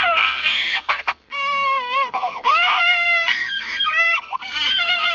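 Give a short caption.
A child crying and wailing: a run of high, wavering cries, one after another.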